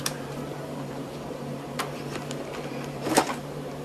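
Clear plastic zipper envelopes in a ring binder being flipped and handled: a few short crinkles and clicks, the loudest a little over three seconds in, over a steady low hum.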